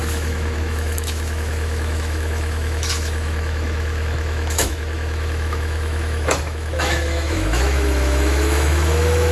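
Diesel engine of a Caterpillar skid steer forestry mulcher running steadily, with a few sharp cracks. A little under seven and a half seconds in, the engine revs up and a rising whine settles into a steady higher tone.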